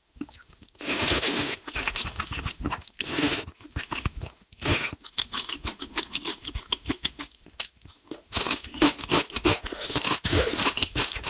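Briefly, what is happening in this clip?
Close-miked eating of saucy noodles.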